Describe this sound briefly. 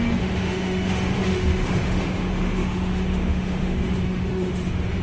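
Scania N230UD double-decker bus's diesel engine running steadily while the bus drives, heard from inside the passenger saloon.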